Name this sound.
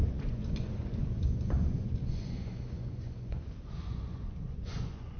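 rumble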